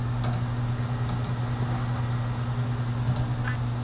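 A few faint, sharp clicks, some in quick pairs, over a steady low hum.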